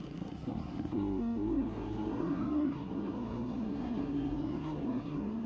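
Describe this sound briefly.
Motorcycle engine running and revving while riding. Its pitch repeatedly climbs and drops.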